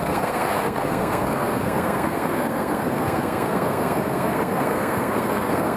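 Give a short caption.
Onboard sound of a Skywalker FPV model plane in level flight: a steady, unbroken rush of airflow and propeller noise picked up by the GoPro Hero2 on board.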